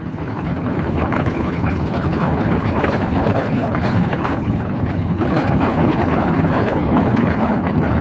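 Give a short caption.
Small park train's open wooden passenger car running along narrow track, heard from on board: a steady rumble of wheels on rail with rattling clatter.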